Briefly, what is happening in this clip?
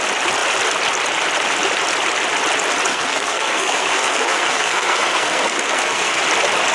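Shallow rocky stream rushing over stones.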